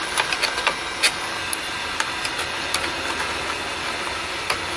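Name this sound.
laptop speaker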